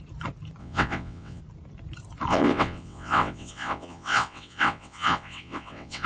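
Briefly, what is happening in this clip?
Close-miked biting and chewing of a coated block of chalk.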